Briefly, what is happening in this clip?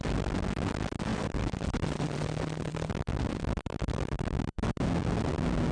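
Broken-up onboard recording audio.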